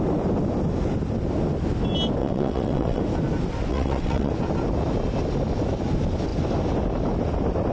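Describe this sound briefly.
Steady noise of a long convoy of SUVs and jeeps driving past on a highway, heavily buffeted by wind on the microphone.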